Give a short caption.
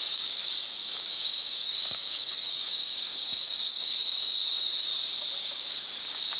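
Insects calling in a steady high-pitched chorus.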